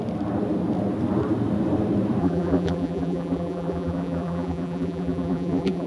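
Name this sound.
engine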